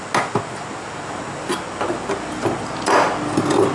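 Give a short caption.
Thin metal strips of a batik stamp block clicking and clinking as they are pressed and fitted into the stamp's frame by hand and with pliers: irregular sharp ticks throughout.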